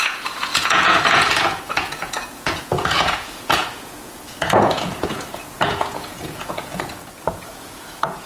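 Wooden spoon scraping and knocking in a copper saucepan as frozen strawberries are added to the hot rhubarb and sugar syrup: an irregular series of short clicks, knocks and scrapes, busiest in the first half.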